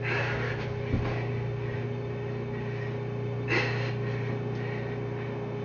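A woman breathing hard during burpees: two sharp exhalations about three and a half seconds apart, with dull thuds of hands and feet landing on a carpeted floor, over a steady low hum.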